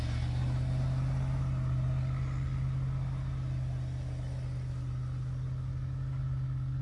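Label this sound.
SUV engine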